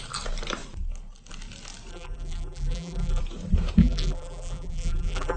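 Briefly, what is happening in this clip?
Close-miked chewing and biting of a strawberry cream puff made of flaky puff pastry and cream.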